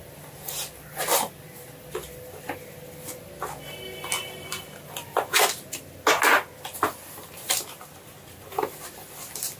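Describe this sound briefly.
Packaging being handled and opened by hand: scattered rustles, crinkles and taps of cardboard and plastic wrap.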